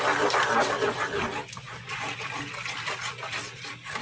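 A spoon stirring a coconut-milk curry sauce in a nonstick frying pan: wet swishing and scraping, loudest in the first second and a half, then softer.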